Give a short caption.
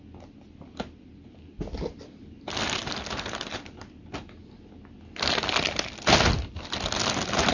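Clear plastic bags around model-kit sprues crinkling as they are handled, in bursts.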